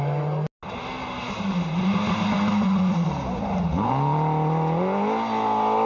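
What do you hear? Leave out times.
Rally car engines running hard at high revs.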